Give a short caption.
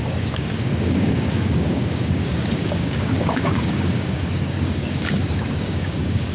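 Pond water sloshing and splashing around a person wading knee-deep while hauling in a float-lined fishing net by hand.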